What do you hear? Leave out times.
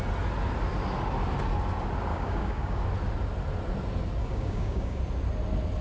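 Passenger train rolling along the track, heard from on board: a steady low rumble of wheels on rail.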